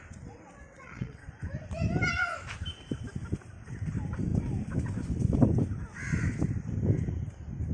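Chickens clucking as they forage, with a short pitched call about one and a half seconds in, over a low murmur of people's voices.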